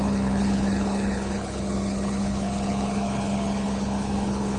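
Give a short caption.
Diesel tractor engines of a John Deere 5310 and a Sonalika 750 held at full throttle under heavy load, chained together in a tug-of-war pull: a loud, steady drone.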